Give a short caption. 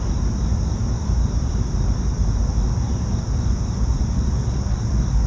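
Steady high-pitched chorus of insects, with a low rumble underneath.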